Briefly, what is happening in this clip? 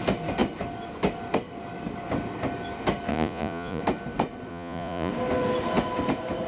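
Electric commuter trains passing a level crossing.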